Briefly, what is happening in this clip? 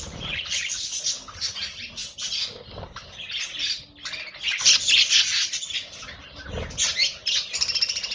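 A flock of budgerigars chattering continuously, many birds chirping and squawking over one another in a dense, unbroken twitter.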